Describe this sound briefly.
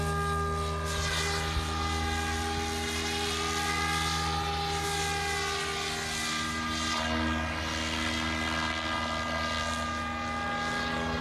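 Radio-controlled model helicopter flying, its rotor and motor whine holding steady with the pitch sweeping up and down several times as it moves through the sky.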